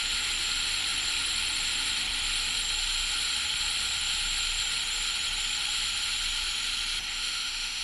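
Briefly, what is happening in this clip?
Volvo FH16 700 truck driving along a snowy road: a steady rush of road and wind noise over the low drone of its 16-litre straight-six diesel engine.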